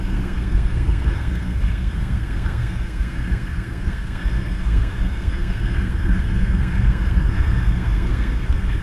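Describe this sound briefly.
Wind rushing over the microphone and the low rumble of a mountain bike rolling along the road.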